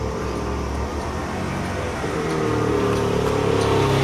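Small motor scooter engine approaching on the road, its note rising slightly and growing louder toward the end.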